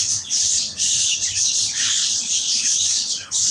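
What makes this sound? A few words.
birds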